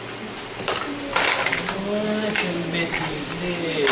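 Mussels and artichokes sizzling in oil in an aluminium sauté pan over a gas burner, with a few sharp clinks as the pan and its contents are handled. A voice can be heard faintly over the sizzle from about one and a half seconds in.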